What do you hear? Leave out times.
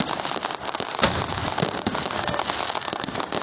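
Fireworks display: a continuous barrage of aerial shell bursts, many sharp bangs overlapping with no pause.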